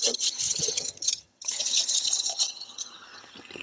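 Crumpled aluminum foil being dropped into a glass flask of hydrochloric acid: light crinkles and a scatter of small clinks against the glass. Under them is a faint hiss as the acid starts to attack the aluminum.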